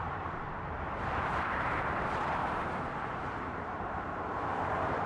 Pont sur, Mouxy, France - Fureur
La fureur de la circulation automobile sur l'A41 depuis le pont de Mouxy, micros orientés vers le Sud. Je m'étais allongé sur le trottoir pour protéger les micros du vent du Nord, ce qui a inquiété à juste titre un cycliste de passage, nous avons beaucoup parlé des bruits, cette autoroute est quand même une énorme nuisance pour le voisinage, quand on a connu comme c'était avant il y a de quoi se poser des questions.
Auvergne-Rhône-Alpes, France métropolitaine, France